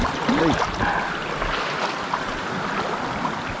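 Shallow creek water running steadily over stones, with a few small splashes and knocks as a small hooked brown trout is brought into a landing net.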